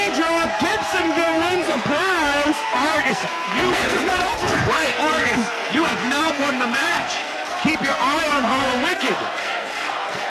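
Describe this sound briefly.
A small live wrestling crowd shouting and cheering, with many voices yelling over one another.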